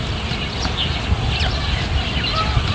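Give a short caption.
Small birds chirping in short, repeated calls.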